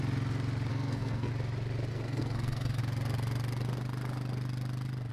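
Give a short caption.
ATV (quad) engine running.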